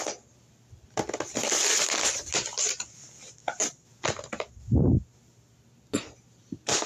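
Paper bag being handled, rustling and crinkling in bursts, with one dull low thump about four and a half seconds in that is the loudest sound.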